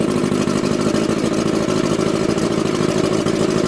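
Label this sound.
outboard motor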